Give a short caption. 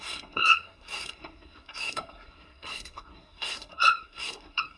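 Ratchet wrench clicking as the pinch bolt is backed out of the upper ball joint on the steering knuckle.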